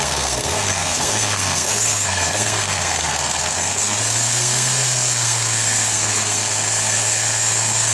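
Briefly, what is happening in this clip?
Ford 1.3-litre four-cylinder petrol engine running near idle.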